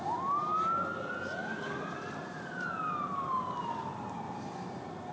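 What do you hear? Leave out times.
Emergency vehicle siren sounding a slow wail, its pitch sliding down and up.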